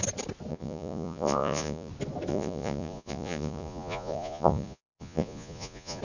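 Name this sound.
charcoal drawing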